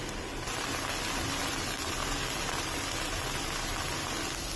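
Soft, steady sizzling of puffed-rice upma (uggani) in a kadai over a low flame, heating until it steams.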